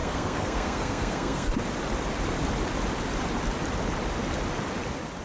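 Steady flow of a trout stream's water over riffles, with a brief knock about one and a half seconds in; the sound fades out near the end.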